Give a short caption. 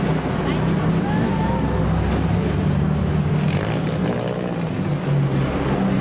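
Engines of pre-war vintage sports cars running steadily as they pass one after another along a crowded street, with crowd chatter on top.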